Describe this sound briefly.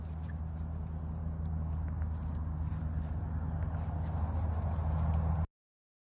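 Steady outdoor background noise.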